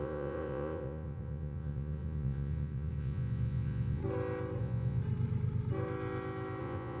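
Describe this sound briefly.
CSX diesel freight locomotives' multi-note air horn blowing long, long, short, long for a grade crossing, over the steady low rumble of the diesel engines as the slow-moving train draws near.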